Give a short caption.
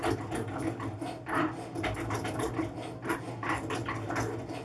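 Cricut Maker 3 cutting machine running a test cut on Smart Vinyl: the carriage motors whir and click rapidly as the blade moves back and forth.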